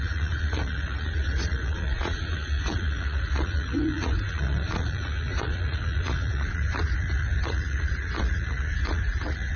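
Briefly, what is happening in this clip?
Baby macaque sucking milk from a feeding bottle.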